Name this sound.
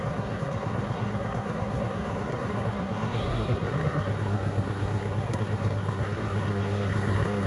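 tractor engine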